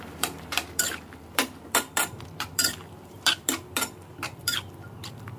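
A spatula knocking and scraping against a wok while shrimp and squid are stirred into the gravy. The knocks are sharp and irregular, about two or three a second.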